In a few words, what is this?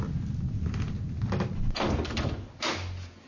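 knocks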